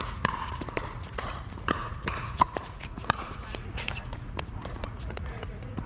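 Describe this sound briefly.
A pickleball rally.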